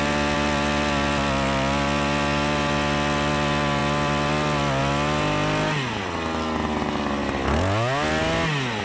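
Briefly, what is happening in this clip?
Small engine of a powered earth auger running hard while boring, its revs dropping and climbing again several times as it works into the soil.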